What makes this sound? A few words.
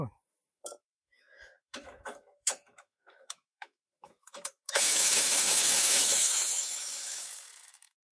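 electric ratchet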